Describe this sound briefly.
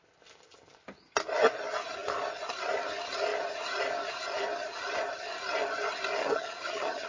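Metal ladle scraping steadily round a steel wok while stirring bubbling brown sugar syrup.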